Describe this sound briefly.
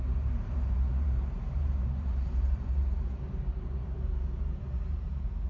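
Engine and road noise heard inside a moving car's cabin.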